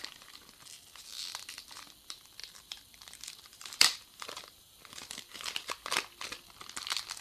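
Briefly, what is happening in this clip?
Plastic candy-bar wrapper crinkling and tearing as it is opened by hand.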